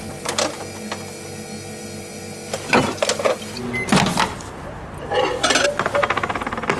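Kitchen appliance sounds: a refrigerator humming steadily, then a few sharp clicks and knocks from a microwave oven's door being handled about two and a half seconds in, followed by a run of rapid ticking from its mechanical timer dial.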